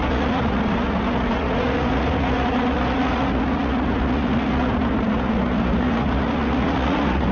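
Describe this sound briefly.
Quadcopter drone's propeller motors whining as heard from its own onboard camera, a steady hum whose pitch dips briefly a few times as the throttle changes.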